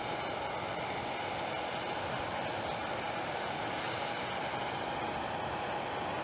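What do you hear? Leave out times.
Twin rear-mounted turbofan engines of a Bombardier CRJ regional jet running steadily as it taxis, with a constant high whine over a broad engine rush.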